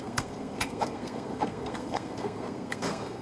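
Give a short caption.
A person chewing sashimi with the mouth closed, close to a clip-on microphone: soft wet chewing with many short mouth clicks and smacks.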